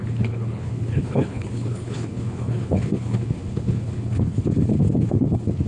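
Wind buffeting the microphone in irregular gusts that grow denser in the second half, over a steady low hum.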